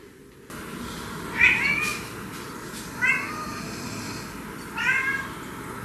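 A calico cat meowing three times, short calls about a second and a half apart, over a low steady background hiss.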